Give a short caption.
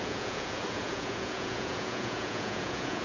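Car wash air-wiper dryers running: a steady, loud rush of blown air with a low fan hum underneath, as the inflated blower bags push water off a car's side.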